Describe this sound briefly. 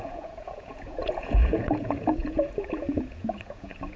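Water sloshing and gurgling against a GoPro held in the water while snorkeling.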